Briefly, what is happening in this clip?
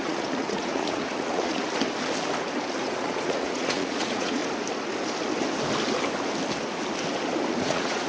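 The North Fork of the Virgin River rushing over its rocky bed in a steady wash of noise.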